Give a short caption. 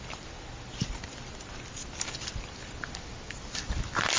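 Clear glitter slime squeezed and pulled between fingers, giving faint sticky clicks and pops.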